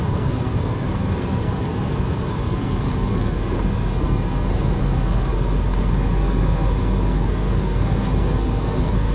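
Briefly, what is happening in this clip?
Steady hum and air rush inside a parked Boeing 747's cabin, heard at the window.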